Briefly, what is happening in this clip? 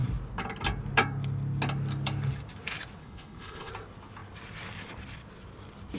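Worm-drive hose clamp on an exhaust repair bandage being tightened with hand tools: scattered, irregular metal clicks and scrapes.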